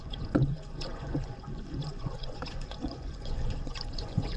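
Seawater sloshing and gurgling around a camera just under the sea surface, with many small irregular clicks and knocks over a low rumble.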